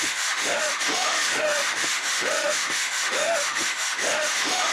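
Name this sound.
hand sanding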